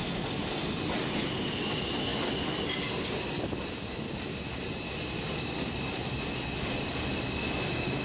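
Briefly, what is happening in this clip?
R142 New York City subway train arriving on an elevated steel structure and pulling into the station, its rumble building steadily as it nears.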